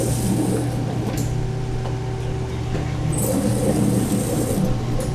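Motorised circular blade cutting a slab of crunchy purple rice candy on a conveyor: a steady machine hum with gritty, scraping bursts as the blade bites through the candy, at the start and again from about three and a half to five seconds in.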